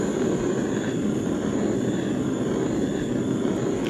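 A steady whooshing, motor-like noise with a faint high whine on top, cut off abruptly by a sharp click about four seconds in.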